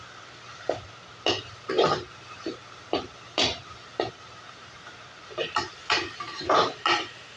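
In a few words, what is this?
pot stirring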